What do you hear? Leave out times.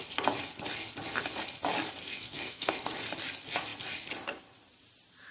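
Wooden spatula stirring chana dal as it roasts in a little oil in a clay pot.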